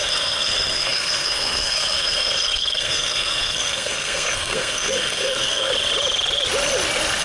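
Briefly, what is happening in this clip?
Night-time animal calls, sped up fourfold.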